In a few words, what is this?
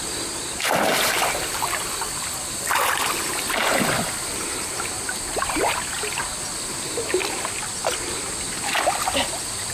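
water splashing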